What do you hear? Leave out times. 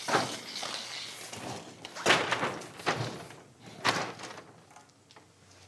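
A large board and a small desk lamp being carried and handled: a string of knocks and thuds with rustling between them.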